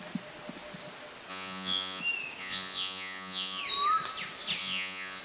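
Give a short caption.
Several birds chirping and whistling, with many quick downward-sweeping whistles and short rising notes.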